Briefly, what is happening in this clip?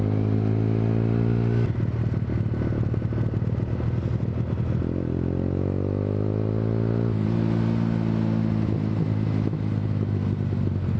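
Honda CBR125R's single-cylinder engine on the move, pulling up through the gears.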